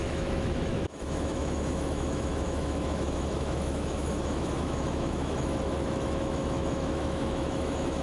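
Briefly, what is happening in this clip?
Ship's engine-room machinery running: a loud, steady din with a few constant whining tones on top.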